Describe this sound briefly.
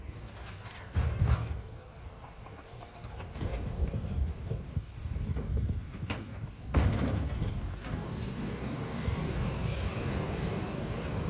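Volvo side-loader garbage truck's diesel engine running while its automated arm grabs a wheelie bin, lifts and tips it into the hopper, with several loud clunks of the bin and arm.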